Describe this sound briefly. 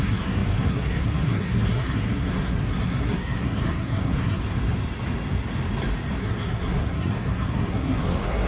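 Freight train of boxcars and refrigerator cars rolling past at steady speed, its steel wheels running on the rails with a continuous rolling noise.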